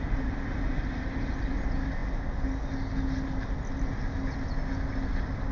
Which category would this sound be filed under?
Soundscapes > Nature